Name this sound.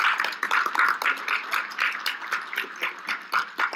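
applause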